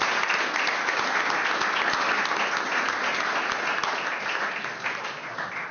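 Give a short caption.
Audience applause, a dense patter of many people clapping.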